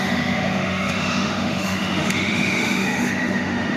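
Snow-clearing machine's engine running steadily: an even low hum without breaks.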